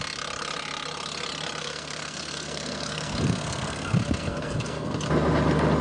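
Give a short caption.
Tractor PTO-driven wood chipper chipping a single test branch.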